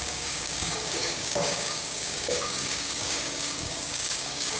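Rice sizzling in a hot pan as a wooden spatula stirs and turns it, with two sharper clacks of the spatula against the pan about one and a half and two and a half seconds in.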